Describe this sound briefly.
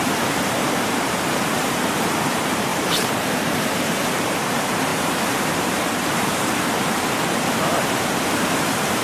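River rapids rushing steadily: churning whitewater pouring over a ledge and through a hole.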